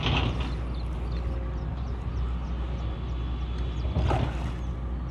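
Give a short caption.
Spinning fishing reel being cranked, with mechanical clicking, as a hooked fish is played on the line.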